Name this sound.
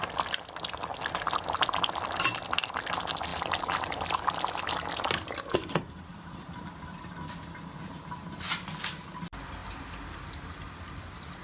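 simmering curry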